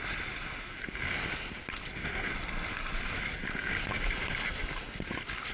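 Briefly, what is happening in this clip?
Skis hissing and scraping over snow, swelling and fading with each turn, with scattered sharp clicks and knocks.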